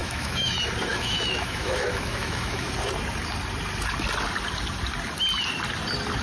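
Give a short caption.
Water splashing and draining off a mini Gold Hog river sluice as it is tipped and its matting lifted out for a clean-out.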